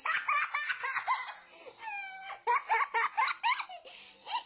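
A young girl laughing in quick, high-pitched bursts: two runs of giggles with a short break between them.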